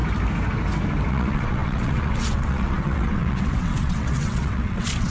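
Dry corn stalks and leaves rustling and crackling, with footsteps, as someone walks through them, over a steady low rumble.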